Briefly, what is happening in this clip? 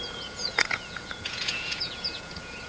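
Scattered short, high-pitched yips and barks from dogs harassing bison at a distance. They come in irregular clusters of several calls at a time, many dropping in pitch, over a faint steady whine.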